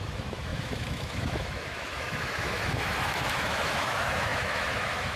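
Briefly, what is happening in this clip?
Wind buffeting the microphone over the low rumble of a moving vehicle.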